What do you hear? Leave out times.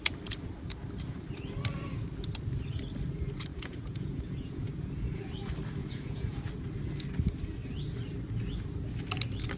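Utility knife blade carving a notch in PVC plastic pipe: irregular small clicks and scrapes as the blade cuts. A steady low rumble runs underneath, with faint bird chirps.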